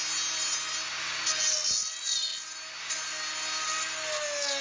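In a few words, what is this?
router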